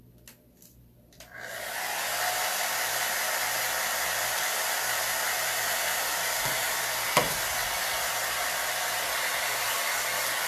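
Handheld blow dryer switched on about one and a half seconds in, then blowing steadily to dry chalk paste. A single sharp knock comes about seven seconds in.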